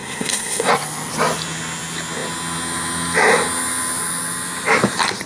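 Pit bull making a low, steady growl-like sound for several seconds, with a louder short vocal sound about three seconds in and a couple of sharp knocks near the end.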